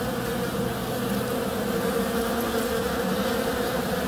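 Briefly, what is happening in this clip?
Bees buzzing as they forage on flowering oriental creeper, a steady overlapping hum that swells slightly now and then.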